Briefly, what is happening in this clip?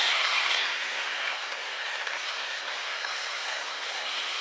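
N-gauge model trains running on the layout's track, a steady hissing rattle of small wheels and motors.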